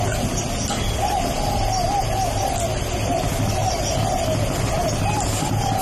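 A faint bird calling in the background, a soft wavering note repeated over and over for several seconds, over a low steady hum.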